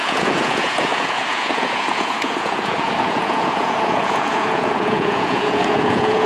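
Steady rushing noise of an airliner's jet engines on the ground, with a faint whine and a car passing close by near the end.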